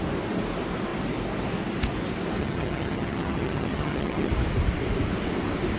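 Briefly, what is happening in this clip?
Steady rush of canal water pouring down a channel beside a lock.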